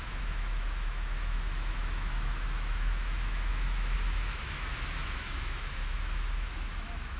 essen, emscherstraße, unter autobahnbrücke
Verkehrsgeräusche der Autobahn an Brücke über Zufahrtsstrasse zur Schurenbachhalde, vormittags
Projekt - Stadtklang//: Hörorte - topographic field recordings and social ambiences